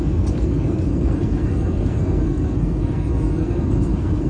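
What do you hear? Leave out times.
Airliner cabin noise during the descent: a steady low rumble of engines and airflow with an even hiss above it.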